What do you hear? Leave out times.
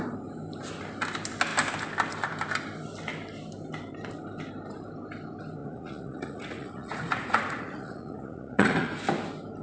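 Plastic blood bag and its tubing being handled with gloved hands: scattered rustles and small clicks.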